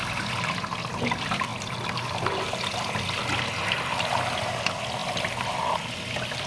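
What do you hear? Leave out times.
Tap water running steadily and splashing over chicken intestines held under the stream as they are rinsed and pulled clean by hand, with small wet splatters throughout.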